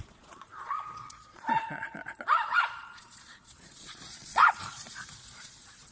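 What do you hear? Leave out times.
Dog barking in short, high-pitched barks while playing.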